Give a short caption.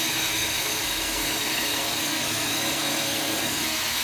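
Cordless drill boring pilot holes into an MDF drawer side for the drawer-slide screws. There are two steady runs.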